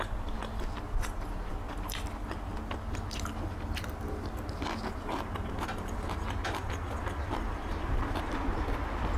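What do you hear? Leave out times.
Close-miked chewing and mouth sounds of someone eating, with irregular small crunches and clicks. A low steady hum runs underneath.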